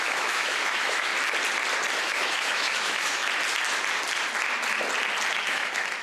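Audience applauding, a dense, steady clapping that begins to die away near the end.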